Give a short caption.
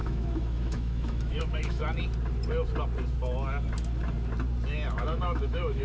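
Diesel engine of a tracked earthmover running steadily under working load, heard from inside its cab as a constant deep drone.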